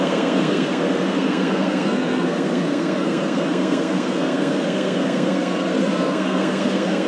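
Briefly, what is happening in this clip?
Steady din of a large football stadium crowd, a dense continuous wash of voices with faint held tones mixed in.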